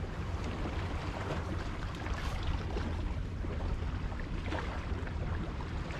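Wind rumbling on the microphone over small waves lapping at a rocky seawall, with a few faint splashes.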